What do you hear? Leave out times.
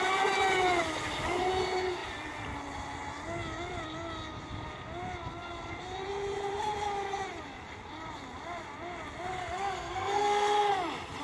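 Aquacraft Revolt 30 RC boat's brushless electric motor whining as the boat runs across the water.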